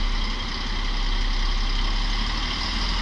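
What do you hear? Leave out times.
Regional diesel multiple unit approaching and drawing alongside. Its engine and running noise grow steadily louder as it comes close.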